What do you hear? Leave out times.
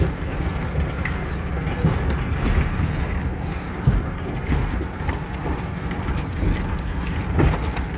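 Fiat Panda 4x4 driving down a rough off-road track.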